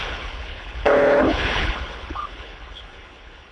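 Outdoor ambient noise: a steady rushing sound like wind on the microphone that slowly fades, with one short horn-like honk about a second in.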